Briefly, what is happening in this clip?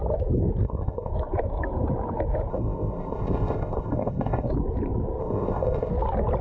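Muffled underwater churning and bubbling with scattered crackles and a faint steady hum, picked up by a camera held below the surface while a hooked mahi-mahi thrashes at the surface.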